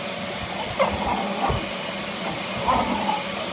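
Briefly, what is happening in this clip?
Vacuum cleaner running steadily, a constant hum with a high whine. A miniature schnauzer barks and growls at it in short bursts, several times, with a few knocks as the dog strikes the cleaner head.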